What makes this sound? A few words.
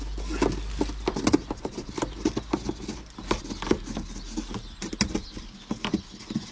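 wind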